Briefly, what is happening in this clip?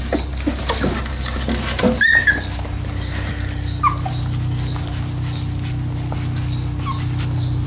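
Sheepadoodle puppies whimpering and squeaking.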